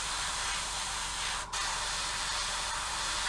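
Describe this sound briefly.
Airbrush spraying a thin desert sand paint mix in light passes, a steady air hiss that swells and eases as the trigger is worked.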